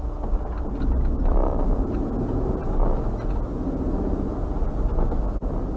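Steady engine and road rumble heard from inside a vehicle, with two brief thumps about one and two and a half seconds in as the wheels cross railroad tracks.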